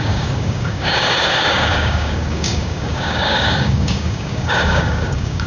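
A person breathing heavily: a loud, drawn-out exhale about a second in, then two softer breaths.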